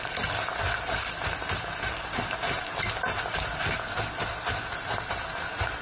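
Basmati rice frying in hot sunflower oil in a stainless steel pot, crackling and sizzling softly while a wooden spoon stirs the grains, with a few louder clicks of the spoon.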